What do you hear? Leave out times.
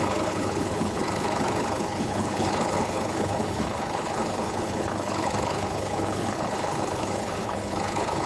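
Myford lathe running a milling cutter in its chuck, cutting into a Dixon quick-change tool holder that is fed slowly by hand on the cross slide. Steady machining noise that does not change throughout.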